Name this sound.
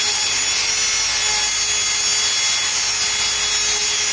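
rotary tool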